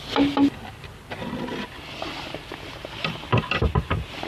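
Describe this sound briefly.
Wooden bottom board of a beehive being gripped, knocked loose and slid out from under the hive: sharp wooden knocks and clacks.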